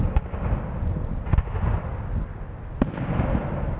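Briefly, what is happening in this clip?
Aerial fireworks shells bursting overhead.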